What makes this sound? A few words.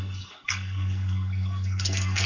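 chewing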